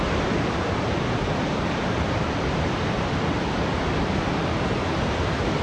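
Waterfall rushing, a loud, steady, even roar of falling water with no other sound standing out.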